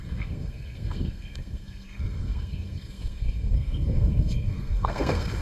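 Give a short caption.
A musky strikes a bucktail lure right beside the boat, the fish thrashing at the surface in a loud splash.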